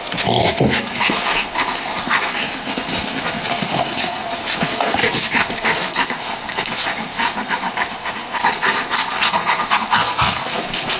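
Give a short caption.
Beagle puppy and Rottweiler play-wrestling: the dogs' breathing and the scuffle of their bodies and paws on carpet.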